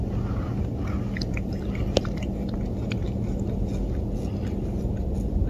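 Maine Coon cat licking its paw while grooming close up: small wet clicks of the tongue. Near the end a louder crackling rustle takes over.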